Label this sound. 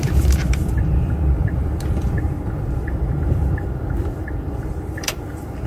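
car interior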